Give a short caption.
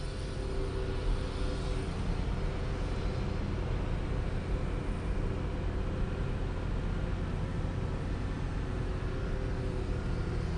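New Holland tractor's diesel engine running steadily, heard from inside its cab while pushing an aircraft back.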